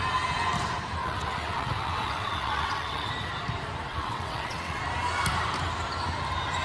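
Steady, echoing din of a vast hall holding many volleyball courts at once: balls being hit and bouncing on the floors, with players and spectators talking and calling. A sharper smack of a ball stands out about five and a half seconds in.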